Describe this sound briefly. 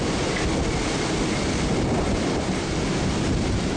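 Hurricane-force wind with driving rain, a steady deep rush that never lets up, with gusts buffeting the microphone.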